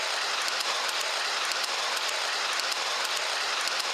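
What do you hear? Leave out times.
Train running on rails.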